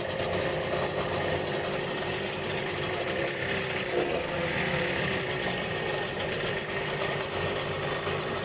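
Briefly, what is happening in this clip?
ALLFA CG 9.8 hp outboard motor idling steadily with its lower unit in a test tank of water; the idle speed is a little high.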